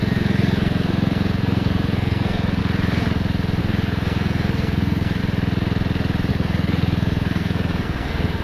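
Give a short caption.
CCM Spitfire's single-cylinder engine running as the motorcycle rides along.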